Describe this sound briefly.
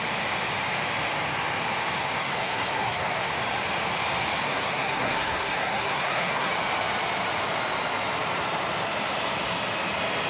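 Jet airliner's engines running loud and steady as it rolls along the runway.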